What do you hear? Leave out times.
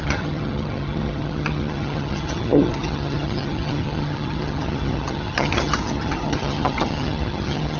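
Hands rubbing and handling paper and card stock.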